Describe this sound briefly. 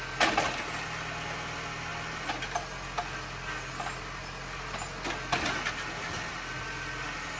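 Zetor Forterra 140 HSX tractor's diesel engine running steadily, its speed stepping up and down a little as it drives the forestry trailer's hydraulic log crane, with a high whine that comes and goes.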